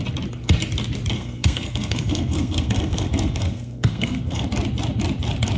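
A hand brayer is rolled back and forth over a sheet of paper on an inked printing plate, pressing the paper down to pull a print. It makes a steady low rolling rumble, with sharp clicks about a half, one and a half and three and a half seconds in.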